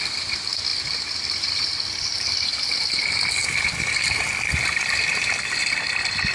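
Backyard pond waterfall pouring steadily over rocks and splashing into the pond, a strong flow driven by a 7,000-gallon-per-hour submersible pump; it grows a little louder about halfway through as the waterfall comes nearer.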